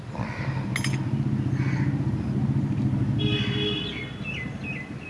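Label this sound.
crow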